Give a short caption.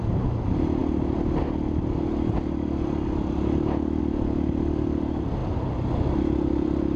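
Honda XLR250 enduro motorcycle's single-cylinder four-stroke engine running under way, the revs held steady for stretches and dropping briefly several times.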